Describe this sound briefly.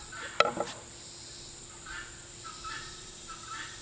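Insects such as crickets shrilling steadily.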